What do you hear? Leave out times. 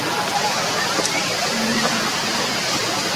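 Steady outdoor background hiss with no distinct calls or knocks.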